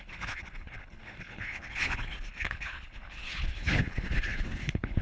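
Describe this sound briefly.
Footsteps crunching and scraping on hard-packed snow in deep cold, in an uneven walking rhythm.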